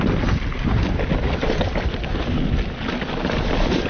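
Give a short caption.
Mountain bike rolling down a rocky trail: tyres rumbling and crunching over rock and loose stones, with the bike rattling over the bumps.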